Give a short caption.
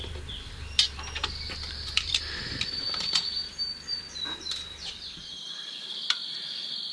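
Scattered light metallic clicks and clinks of pliers working the steel return springs and brake shoes of a drum brake.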